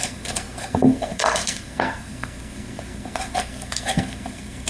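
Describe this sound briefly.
Irregular crisp clicks, scrapes and knocks of a cored green pepper being handled over a plastic tub, its seeds scraped and shaken out.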